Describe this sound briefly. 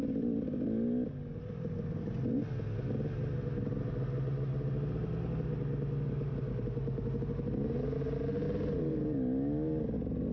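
2018 KTM 250 XC two-stroke dirt bike engine being ridden along a trail, its pitch rising and falling over and over with the throttle, with a few brief drops where the throttle is cut.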